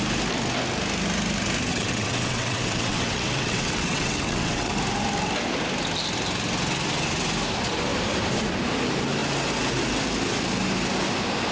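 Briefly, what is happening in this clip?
Small go-kart engines running hard as the karts lap the track, their pitch rising and falling with the throttle.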